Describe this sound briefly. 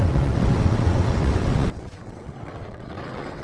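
Skateboard on the street: a loud, steady rush of wheels rolling on pavement that cuts off abruptly.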